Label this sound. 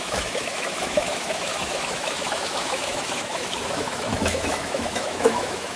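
stream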